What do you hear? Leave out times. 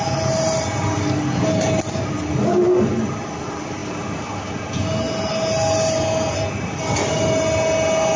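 Electric hybrid servo press brake running.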